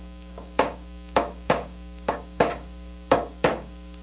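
Claw hammer tapping a steel nail set to sink finish nails below the surface of a wooden drawer joint: about eight sharp taps, with a steady electrical hum underneath.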